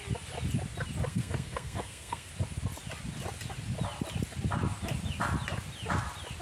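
Chickens clucking, with short high chirps among the clucks.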